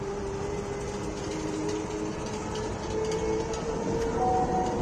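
Combine harvester running, heard close up from its operator platform: a steady mechanical rumble with a whine that slowly rises in pitch.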